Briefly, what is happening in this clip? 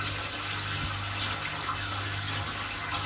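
Aquarium equipment running: a steady wash of circulating water and air bubbles over a low, evenly pulsing pump hum.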